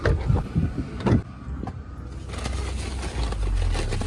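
Plastic shopping bags rustling as they are handled inside a car, over the car's low steady hum, with a few short knocks in the first second or so.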